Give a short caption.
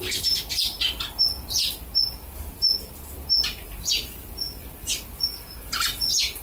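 Eurasian tree sparrows chirping at a seed feeder, in quick clusters of short chirps.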